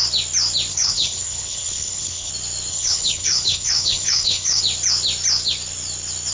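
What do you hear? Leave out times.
A songbird singing.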